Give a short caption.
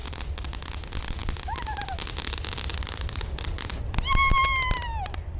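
Ground fountain firework spraying sparks.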